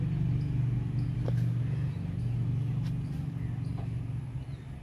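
A steady low mechanical hum with a few faint ticks over it, easing off slightly near the end.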